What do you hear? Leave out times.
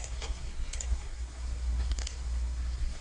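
Several faint, scattered computer mouse clicks over a steady low electrical hum.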